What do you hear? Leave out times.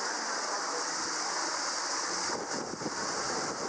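Rushing water and a rider's body sliding down an enclosed tube water slide, heard from inside the tube.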